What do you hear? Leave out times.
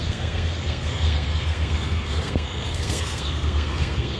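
Outdoor ambience: a steady low rumble under many faint, small bird chirps.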